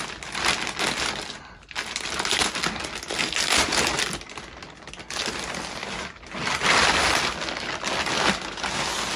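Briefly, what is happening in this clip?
Plastic poly mailer bag crinkling and rustling as it is handled, opened and a handbag is pulled out of it.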